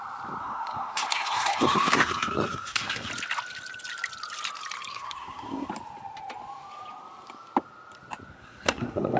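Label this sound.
siren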